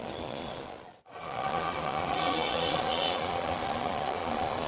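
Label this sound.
traffic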